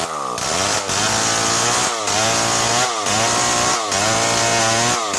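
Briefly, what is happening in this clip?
Two-stroke chainsaw cutting through the base of a tree trunk at high revs. Its pitch keeps dipping and rising again as the chain bites into the wood and frees.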